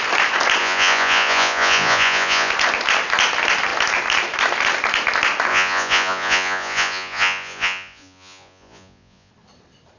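Audience applauding: dense clapping that dies away about seven and a half seconds in, leaving a few last scattered claps.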